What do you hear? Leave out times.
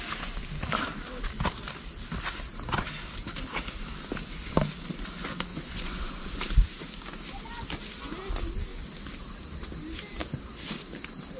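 Insects droning outdoors: one steady, high-pitched tone that never breaks, with scattered light clicks and knocks over it.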